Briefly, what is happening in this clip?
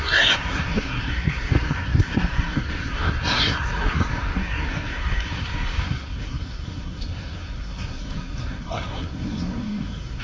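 Outdoor football-pitch ambience: wind rumbling on the microphone, with players' distant shouts and calls.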